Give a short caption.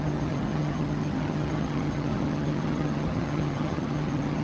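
Passenger train standing at a platform with its on-board machinery running: a steady, unchanging low hum with a faint high whine above it.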